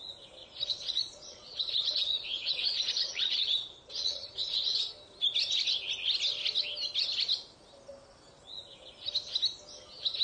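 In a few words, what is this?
bird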